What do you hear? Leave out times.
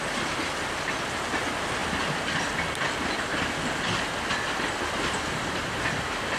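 Passenger train cars, dome cars and coaches, rolling past.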